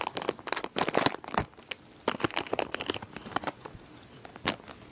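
Foil toy packaging crinkling and rustling as it is pulled open by hand: irregular crackles, busiest in the first three seconds, then only a few scattered ones.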